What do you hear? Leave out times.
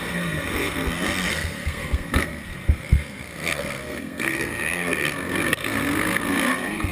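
Kawasaki motocross bike's engine racing, its revs climbing and dropping again and again through the gears, with steady wind rush and scattered sharp knocks from the bike over the rough track.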